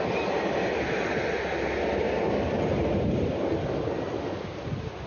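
A passing train receding: the rumble of its coaches' wheels on the rails and its tail-end diesel locomotive dying away gradually.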